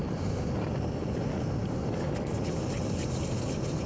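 Steady, quiet outdoor ambience: an even low rumble and hiss with a few faint ticks, and nothing standing out.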